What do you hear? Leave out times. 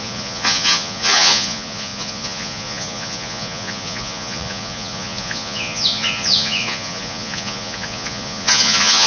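Long-handled metal utensil scraping and clanking against a cast-iron Dutch oven in short strokes, about half a dozen times, while meat is turned as it sears over a wood fire.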